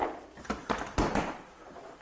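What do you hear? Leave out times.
Refrigerator being rummaged: a series of knocks and rattles from the fridge's shelves and contents as a plastic egg container is taken out.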